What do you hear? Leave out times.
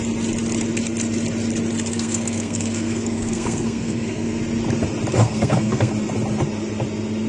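Air fryer running.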